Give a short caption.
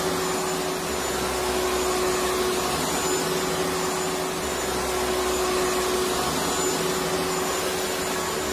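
Vacuum cleaner motor running steadily.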